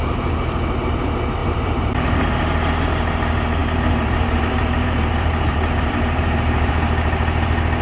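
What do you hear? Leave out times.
Diesel engines of Sri Lanka Railways Class S9 and S10 power cars idling with a steady hum.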